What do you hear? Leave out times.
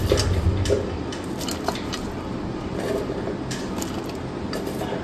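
Sliced onions dropped by hand into a metal pressure-cooker pot of raw beef pieces: light, irregular rustles and soft ticks as the slices land and shift.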